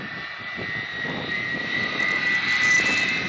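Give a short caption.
Four-engine military jet transport on a low approach for a touch-and-go, passing overhead: jet engine roar with a high whine, growing steadily louder.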